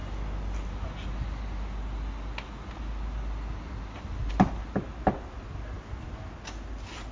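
Three sharp knocks on a wooden front door, about four seconds in, the first the loudest, over a steady low rumble.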